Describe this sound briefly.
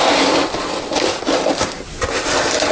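Hands rummaging in foam packing inside a box and lifting out a lens.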